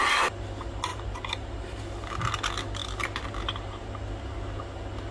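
Plastic sewing-machine housing shifted briefly on the cutting mat, then scattered light clicks and scrapes of a small metal tool working a circlip off the steel rod inside it.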